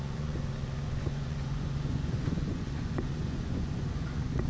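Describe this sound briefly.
Wooden fishing boat's engine running steadily.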